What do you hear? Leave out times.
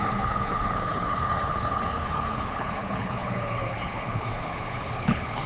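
Tokyu 5050 series train heard from inside the car, its VVVF inverter and traction motors whining in several tones that fall slowly in pitch as the train brakes for the next station, over a steady running rumble.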